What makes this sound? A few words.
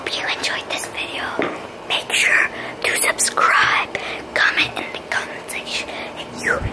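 tapping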